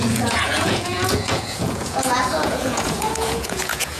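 Low, indistinct children's voices with scattered short knocks and clicks throughout.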